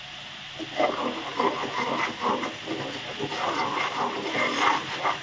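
Wooden spatula stirring and scraping a non-stick wok of bubbling sugar syrup, starting about a second in with quick, irregular strokes.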